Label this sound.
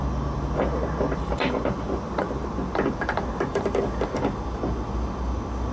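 hand tools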